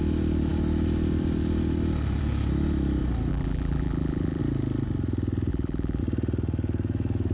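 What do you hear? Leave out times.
KTM 250 XC-F single-cylinder four-stroke off-road motorcycle engine running under load.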